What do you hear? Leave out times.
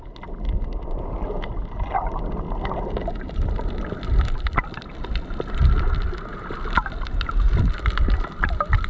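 Muffled water noise heard underwater while snorkeling: continuous gurgling and sloshing with many irregular low thumps from the swimmer's movement in the water.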